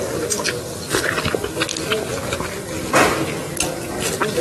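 Close-up mouth sounds of eating a peeled ripe mango: faint wet chewing and small lip smacks, with one louder, short wet sound about three seconds in.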